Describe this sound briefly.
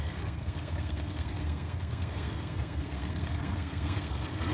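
Vintage gasser drag cars at the starting line: engines running and revving.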